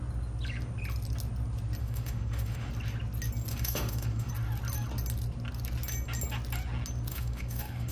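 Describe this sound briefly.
Budgerigars chattering: a busy stream of short chirps, squeaks and quick warbled notes, with a couple of sharper calls, over a steady low hum.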